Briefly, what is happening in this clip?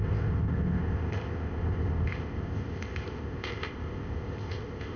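A few short, sharp clicks and handling noises at irregular intervals.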